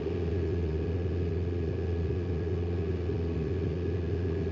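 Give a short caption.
Excavator's diesel engine running steadily, a low rumble with a constant hum over it, while the bucket and thumb are eased in slowly.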